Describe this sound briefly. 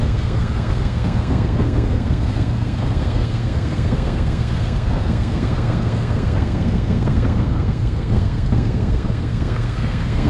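Motorboat engine running steadily under way, a constant low hum, with wind rushing over the microphone and water washing past the hull.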